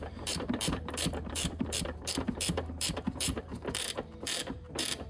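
Ratcheting 10 mm wrench clicking in quick runs of several clicks a second as it tightens a 10 mm nut down onto a plastic air box.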